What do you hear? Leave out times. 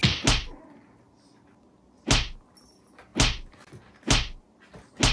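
A run of about ten sharp, separate thunks, each with a short fading ring.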